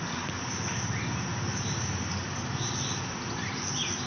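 Steady high-pitched insect trill, with a few short faint chirps over it and a single sharp click about half a second in.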